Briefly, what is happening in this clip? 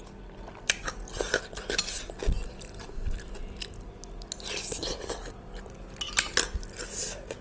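Close-miked eating sounds: chewing and slurping spicy noodles, broth and chewy tapioca balls (bakso aci), with a metal spoon clicking against a ceramic bowl.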